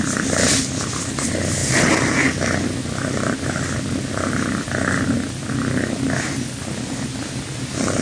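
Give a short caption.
Domestic cat purring faintly and steadily while being petted.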